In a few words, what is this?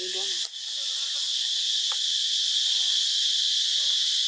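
insects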